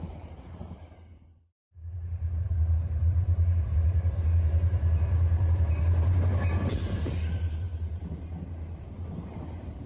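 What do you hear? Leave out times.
Florida East Coast Railway Christmas train passing close by.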